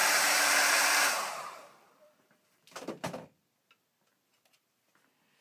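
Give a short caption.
Hair dryer drying the watercolor paint.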